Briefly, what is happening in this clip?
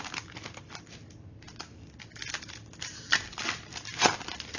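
Foil trading-card packs being torn open and crinkled by hand, one after another, in irregular crackling bursts.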